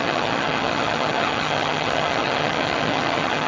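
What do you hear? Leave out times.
858D hot air rework station blowing a steady, even hiss of hot air from its nozzle onto a surface-mount circuit board, reflowing solder paste under the chips.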